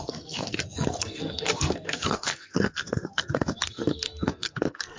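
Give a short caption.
Close-miked biting and chewing of chocolate bars: crisp crunching made of many quick, sharp clicks, with wet mouth sounds in between.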